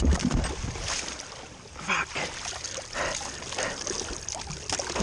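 Boots thumping onto loose wooden planks, then several splashing, sloshing steps through shallow muddy flood water.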